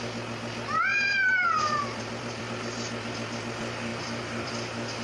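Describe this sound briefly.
Domestic cat yowling in an aggressive face-off with another cat.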